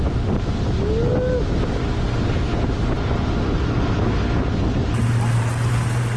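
Motorboat running at speed, its motor drone mixed with water rushing past the hull and wind buffeting the microphone. About two-thirds through, the sound turns into a steadier low hum.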